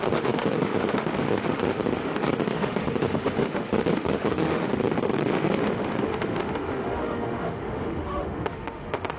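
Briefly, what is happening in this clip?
Fireworks display.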